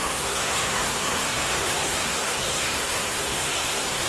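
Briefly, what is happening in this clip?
Small waterfall pouring over a rock ledge into a shallow pool: a steady rush of falling water, mostly hiss with little deep rumble.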